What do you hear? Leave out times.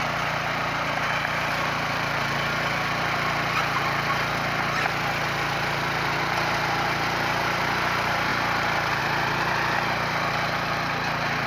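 Small petrol engine of a walk-behind mini tiller running steadily as its rotating tines dig into grassy soil.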